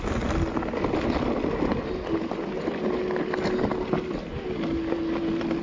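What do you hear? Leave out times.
Electric mountain bike's motor whining in short steady stretches that cut in and out under pedal assist, over a continuous rattle and crunch of the tyres on rough, stony track.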